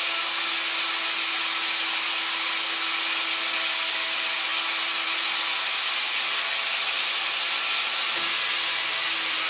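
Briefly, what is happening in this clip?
Makita plunge router running steadily with its bit in a pine board: a constant motor whine and hiss, with a faint hum that wavers slightly in pitch.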